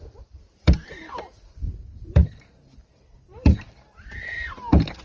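Repeated sharp chopping blows, four strikes about a second and a half apart. Short high calls that rise and then fall come between the blows.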